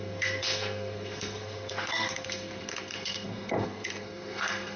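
Metal spoon clinking and scraping against ceramic dishes in irregular short knocks as bolognese sauce is spooned out and spread thin with the back of the spoon.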